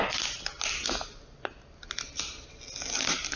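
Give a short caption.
Metallized anti-static plastic bag being torn open and crinkled in the hands, in irregular rustling bursts.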